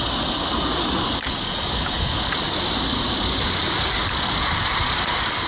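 Steady outdoor evening ambience: a constant high hiss over a low rumble, with a few faint clicks.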